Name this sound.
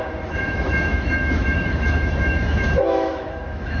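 freight train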